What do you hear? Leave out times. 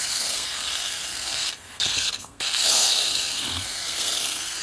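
Aerosol can of thick adhering grease spraying onto the steel gears of a rhombic-drive Stirling engine, meant to quiet the noisy gears.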